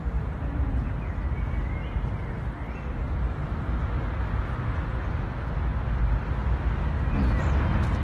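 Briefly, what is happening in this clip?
Outdoor lakeside ambience: a steady low rumble with short bird chirps now and then.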